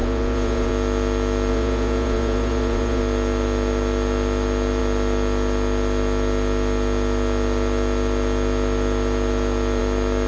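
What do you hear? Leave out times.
Steady electrical mains hum, a few constant tones over a faint hiss, unchanging throughout.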